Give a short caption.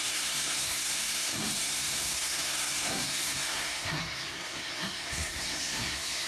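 LB&SCR E4 class 0-6-2T steam tank engine No. 473 Birch Grove starting away with a train.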